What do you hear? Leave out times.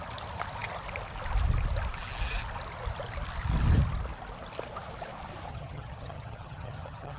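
Canal water flowing over shallow riffles, a steady rushing hiss.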